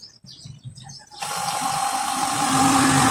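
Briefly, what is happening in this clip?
Cordless drill boring into a laminated board.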